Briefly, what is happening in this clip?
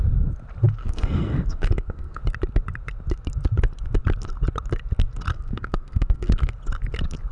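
Close-miked mouth sounds and hand rubbing on a microphone's grille.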